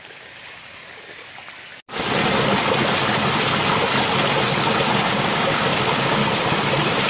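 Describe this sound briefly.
Shallow mountain stream flowing.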